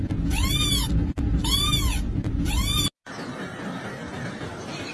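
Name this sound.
cat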